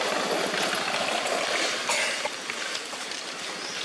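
Steady outdoor rushing background noise, with a brief higher sound about two seconds in.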